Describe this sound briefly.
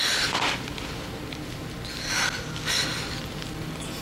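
A person's ragged, gasping breaths, about five short ones.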